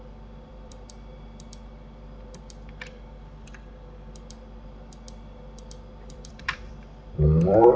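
Light computer mouse clicks and key taps over a steady electrical hum. About seven seconds in, a loud, short vocal sound that rises and then falls in pitch.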